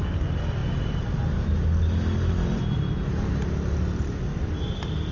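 Street traffic: a steady low rumble of passing vehicles that swells about two seconds in.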